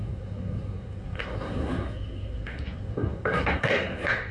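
A bottle being handled, with liquid sounds and a few short knocks and clinks. The loudest come in a quick cluster near the end.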